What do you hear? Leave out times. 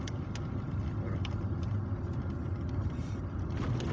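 Steady in-cabin road noise of a car driving on a wet road: low engine and tyre rumble, with a few light ticks.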